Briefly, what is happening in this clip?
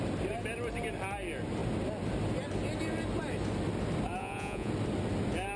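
Small jump plane's engine and propeller droning steadily, heard loud inside the cabin in flight, with voices talking over it now and then.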